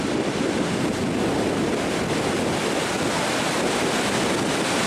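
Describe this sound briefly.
Gullfoss waterfall.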